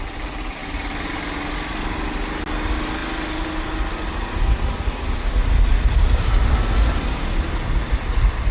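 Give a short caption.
A motor vehicle passing close by.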